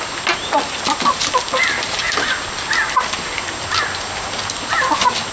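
Several hens clucking softly now and then as they feed, in short calls scattered throughout, with a few sharp ticks among them.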